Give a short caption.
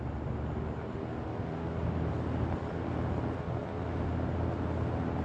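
Circa-1978 Western Auto Citation wide-blade box fan (a Lasko 3714) spinning up on its high setting: a whoosh of moving air over a low motor hum.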